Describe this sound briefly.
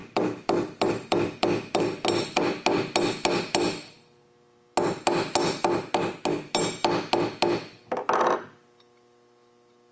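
Hammer striking a steel punch held against a C-clamp's screw on a steel block.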